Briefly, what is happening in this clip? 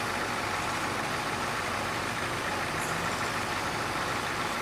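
Off-road truck engines running steadily and loudly.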